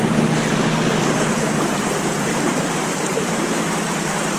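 Steady rushing of flowing creek water, an even hiss with no breaks.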